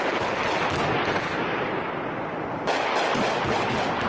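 Sustained gunfire in a firefight: many rapid, overlapping shots, machine-gun and rifle fire, with a denser burst starting about three seconds in.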